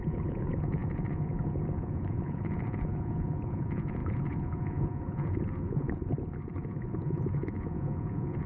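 Underwater ambience picked up by a camera submerged in a swimming pool: a steady deep rumble with a faint constant hum above it, and scattered small clicks and crackles.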